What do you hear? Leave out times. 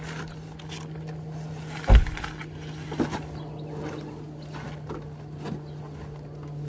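Woven plastic sacks and a backpack being shifted and set down in a pickup truck bed: rustling and a few knocks.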